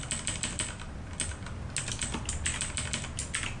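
Typing on a computer keyboard: a quick run of key clicks, a pause of about a second, then a longer, denser run of keystrokes.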